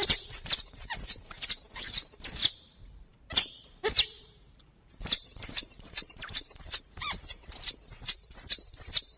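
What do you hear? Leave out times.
Forest squirrel (tupai) calls played as a hunting lure.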